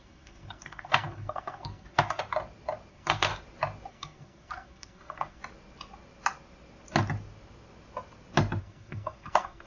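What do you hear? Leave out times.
Irregular plastic clicks and knocks as a C-size battery is worked into the battery compartment of a Davis Vantage Pro2 weather station console, needing extra effort to seat.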